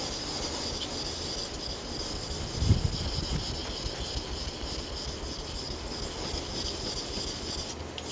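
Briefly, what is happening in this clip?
Kitchen knife blade sharpened on a wet Aizu Nakatoishi natural whetstone, a medium-grit Japanese stone worked with a slurry: a steady scraping grind of steel stroked back and forth over the stone.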